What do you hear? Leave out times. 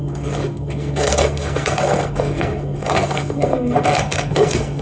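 Scissors cutting through gift-wrapping paper: a run of short, irregular snips and paper rustles.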